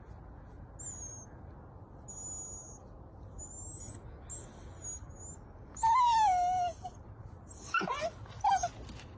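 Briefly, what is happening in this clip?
Miniature dachshund whining.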